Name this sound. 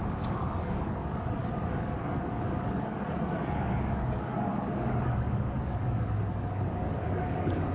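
traffic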